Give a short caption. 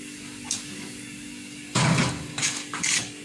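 Kitchen handling noise: several sharp knocks and clatters over a low steady hum.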